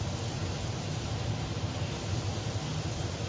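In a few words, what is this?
hiss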